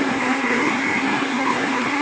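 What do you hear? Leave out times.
Caterpillar hydraulic excavator running steadily, its engine and hydraulics giving a constant hum with a steady whining tone.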